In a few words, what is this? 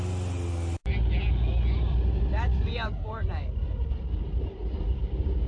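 airboat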